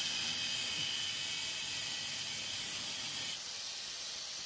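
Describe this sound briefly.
Corded angle grinder with a cut-off disc cutting through the metal casing of a cylindrical LiFePO4 cell near its positive terminal.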